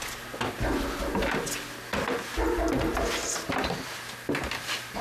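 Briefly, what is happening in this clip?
Footsteps and knocks on a wooden staircase: a run of irregular sharp taps with a few dull thuds.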